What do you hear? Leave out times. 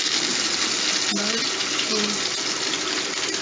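Yogurt-marinated chicken pieces sizzling steadily in oil in a frying pan.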